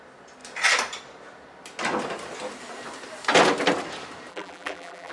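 Sliding doors of a suburban electric train working: three sudden noisy bangs and rushes about a second apart, the last the loudest, followed by a few light clicks.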